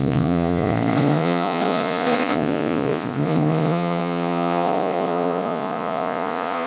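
2020 Jeep Gladiator's 3.6-litre V6 breathing through a Flowmaster American Thunder cat-back exhaust with a Super 44 muffler, accelerating hard from a standstill. The exhaust note rises, drops at an upshift about two and a half seconds in, then climbs again in the next gear.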